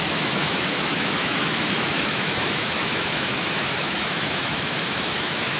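Amicalola Falls cascading over rocks at close range: a steady, even rush of white water with no break or change.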